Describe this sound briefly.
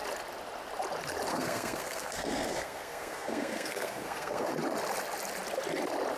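Paddle strokes splashing and water gurgling around an inflatable kayak, in irregular bursts.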